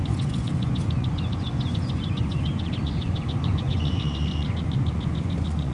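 A rapid, even ticking trill from a calling animal outdoors, about eight to ten ticks a second and unbroken, with a couple of short high chirps about three and a half seconds in, over a steady low rumble.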